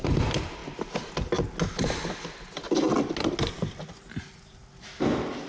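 Light plastic clicks and taps as a plastic trim removal tool works at the plastic trim of a car's rear door panel, with a short rustling noise near the end.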